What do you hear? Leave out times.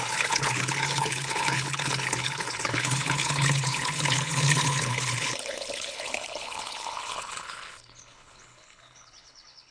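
A thin stream of water running from a miniature hand pump's spout and splashing into a small plastic pool.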